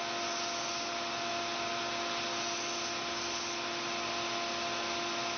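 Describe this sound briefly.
A 1x30 belt sander comes up to speed and runs steadily, along with a shop vacuum for dust suction.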